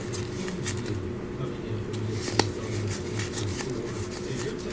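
Stack of trading cards handled and flipped through by hand: soft slides and faint ticks of card against card, with one sharper click about two and a half seconds in, over a steady low hum.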